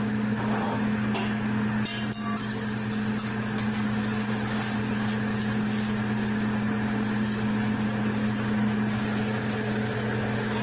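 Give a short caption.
Steady low mechanical hum, most likely the exhaust hood fan over a teppanyaki griddle, with a metal spatula scraping and tapping on the steel griddle as an egg is chopped and scrambled.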